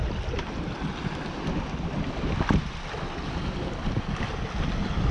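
Wind buffeting the microphone while water rushes and splashes past the hull and outrigger floats of a bamboo-and-pipe outrigger boat under way, with a few brief louder splashes.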